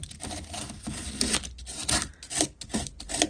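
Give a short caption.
Leftover black paint being wiped and rubbed off onto paper over a stencil: a run of short, irregular rubbing and scraping strokes.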